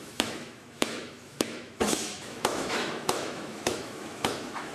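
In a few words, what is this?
knocking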